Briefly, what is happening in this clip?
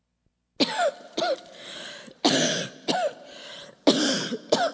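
A person coughing hard again and again.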